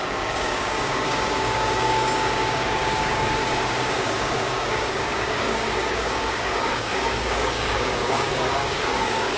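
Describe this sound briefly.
Handheld hair dryer blowing steadily.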